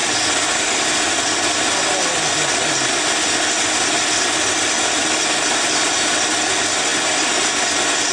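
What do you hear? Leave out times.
Bee vacuum running steadily, its hose drawing bees off the exposed comb in a wall cavity: a constant rush of air and motor noise that does not change.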